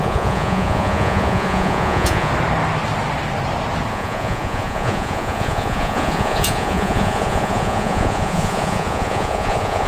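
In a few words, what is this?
train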